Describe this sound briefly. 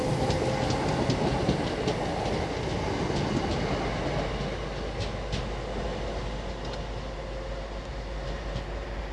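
An electric multiple unit pulling away with a falling whine.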